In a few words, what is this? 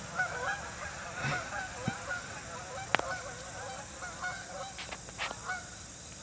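geese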